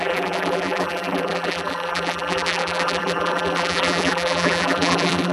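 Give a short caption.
A Soviet-built 'Ludmilla' diesel locomotive of the DR class 232 family passing with a train of flat wagons: the engine running and the wheels rolling on the rails in a steady, continuous rush.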